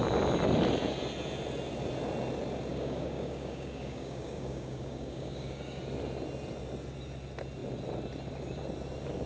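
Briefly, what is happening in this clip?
Wind buffeting the microphone over a steady low hum.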